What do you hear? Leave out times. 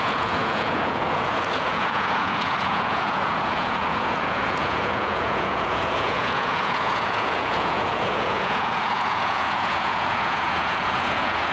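Jet airliner engine noise. First a low steady rumble from airliners on the runway.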